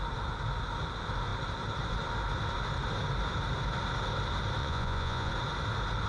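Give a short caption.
Wind rushing and buffeting over a helmet-mounted camera on a moving motorcycle, with the steady noise of the ride beneath it.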